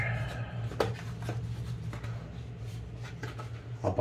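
Hands opening a small cardboard box and working its contents out: soft cardboard and paper rubbing, a sharp click about a second in and a few lighter ticks, over a steady low hum.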